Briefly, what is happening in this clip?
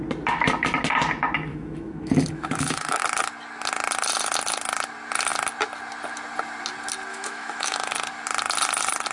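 Rubber spatula slapping the back of a halved pomegranate held over a mixing bowl, repeated irregular smacks that knock the seeds loose into the bowl.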